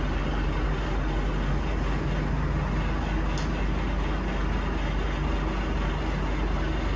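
Diesel truck engine running steadily with a low hum, powering a truck-mounted hydraulic crane as it lowers a suspended tractor.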